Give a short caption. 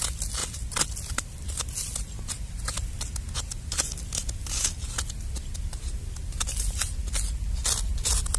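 A hand digging tool scraping and chopping into dry, crumbly soil.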